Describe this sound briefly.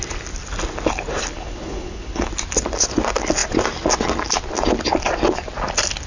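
Close-miked biting and chewing of crispy-skinned, sweet-salty glazed fried chicken wings: a steady run of crunches and small clicks.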